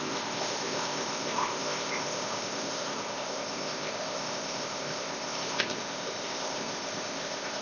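Vacuum cleaner running steadily, a constant hiss with a steady whine. A few brief sharp clicks about five and a half seconds in and again near the end.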